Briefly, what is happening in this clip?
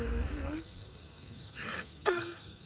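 Night insects.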